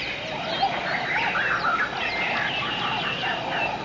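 A chorus of tropical birds chirping and calling over one another, with many short, quick chirps and some lower calls mixed in.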